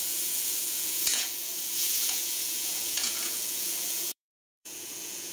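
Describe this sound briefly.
Garlic, onion and tomato sizzling in oil in a wok, stirred and scraped with a spatula, with scattered clicks of the spatula against the pan.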